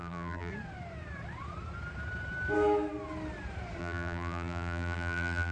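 A wailing siren that rises, holds and falls about every two and a half seconds, over a steady low rumble. About three seconds in, a short horn blast of several tones at once is the loudest sound.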